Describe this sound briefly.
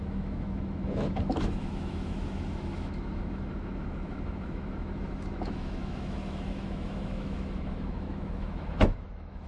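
Audi A6 Allroad's 3.0 TDI V6 diesel idling with a steady hum.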